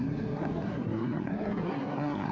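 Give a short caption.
Supermono single-cylinder racing motorcycles passing one after another at full throttle.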